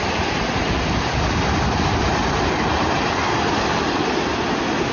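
Sea surf breaking and washing up on a sandy beach, a steady rush that swells for a couple of seconds mid-way.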